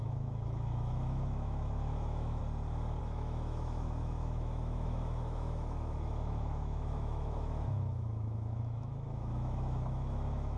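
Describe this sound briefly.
Polaris Sportsman 500 ATV's single-cylinder four-stroke engine running while riding, its note dropping and picking up again a few times.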